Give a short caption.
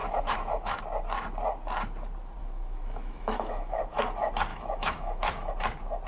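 Kitchen knife slicing a red chilli pepper on a wooden cutting board.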